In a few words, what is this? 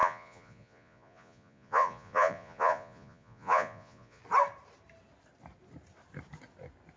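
dog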